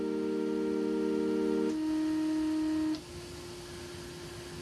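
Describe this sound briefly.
Homemade pipe organ holding a sustained chord whose notes cut off in steps.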